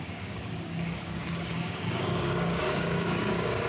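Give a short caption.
Motor vehicle engine running close by, with a steady low pitch.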